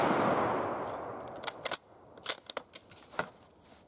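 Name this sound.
rifle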